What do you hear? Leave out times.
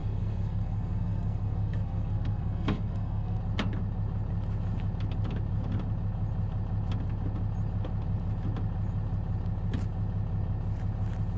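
Pickup truck engine idling steadily with a low hum, with a few sharp clicks and knocks of handling over it.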